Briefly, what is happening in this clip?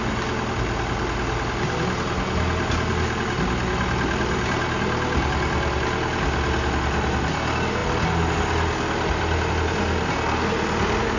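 Kubota DC-93 combine harvester's diesel engine idling steadily.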